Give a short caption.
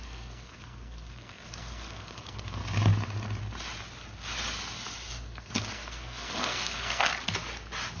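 Soapy sponges squeezed by gloved hands in thick foamy cleaning solution: wet squelching and crackling foam that comes in irregular surges, with a few sharper knocks.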